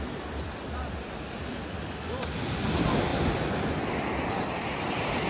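Sea surf washing onto a sandy beach, with wind buffeting the microphone; the wash swells louder about halfway through.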